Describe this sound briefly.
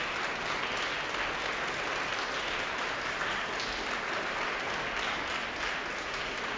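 Audience applauding.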